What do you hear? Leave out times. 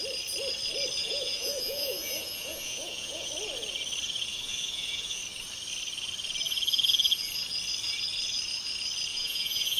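Night chorus of crickets and bush crickets: a steady high trill.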